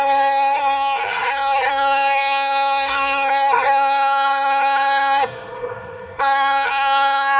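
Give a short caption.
Diesel locomotive's air horn sounding two long blasts of one steady multi-note chord as the train approaches.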